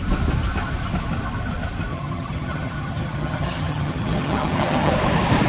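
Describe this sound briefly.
Narrow-gauge steam locomotive of the Molli railway running into a station, a steady rumble with wheel and rail noise that grows louder as the train draws near.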